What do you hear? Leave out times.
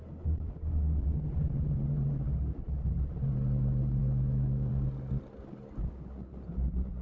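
Yamaha MT-09's inline three-cylinder engine running under way, its pitch holding and shifting with the throttle.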